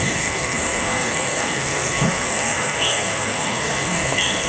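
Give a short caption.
Steady high-pitched drone of insects in the bush, with three faint short chirps.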